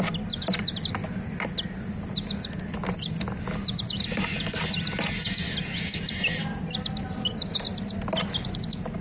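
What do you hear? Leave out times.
Baby chicken chicks peeping in quick runs of high chirps that come and go in clusters, with scattered sharp taps throughout over a steady low hum.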